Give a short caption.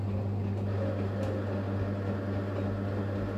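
Candy Superautomatic 98 front-loading washing machine in its wash phase.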